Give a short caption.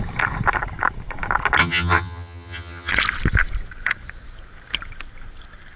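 Lake water splashing and sloshing against a camera at the water's surface.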